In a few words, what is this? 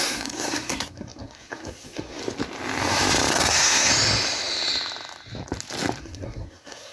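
inflatable boat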